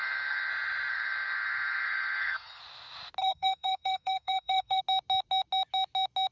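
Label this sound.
weather radio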